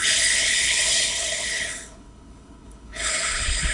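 A woman's long, audible breaths as she demonstrates diaphragm breathing for horn playing: one long breath, a pause of about a second, then a second breath blown out through pursed lips.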